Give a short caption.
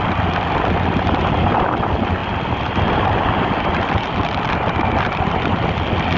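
Motorcycle on the move: a steady rush of wind and road noise with the engine running underneath, swelling and easing a little in loudness.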